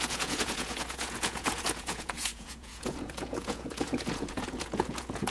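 Plastic milk jugs shaken hard to mix powdered dry milk into the milk: a rapid, continuous run of knocking and rattling from the jugs and the liquid inside.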